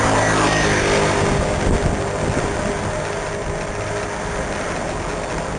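A motor vehicle passes close by, its engine note swelling to a peak about half a second in and falling in pitch as it goes. A sharp knock follows about one and a half seconds in, then steady wind and road noise.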